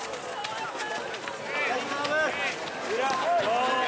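Voices shouting and calling out across an outdoor soccer field during play, in short bursts that come mainly in the second half, with scattered sharp knocks between them.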